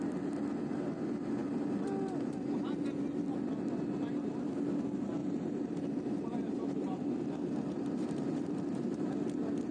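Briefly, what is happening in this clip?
Jet airliner cabin noise during the climb after takeoff: the steady, loud drone of the turbofan engines and airflow heard from a window seat, with faint passenger voices underneath.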